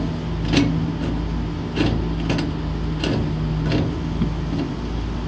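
Metal locknut being turned by hand onto a dryer cord strain relief against the dryer's sheet-metal back panel: irregular small clicks and scrapes, over a steady low hum.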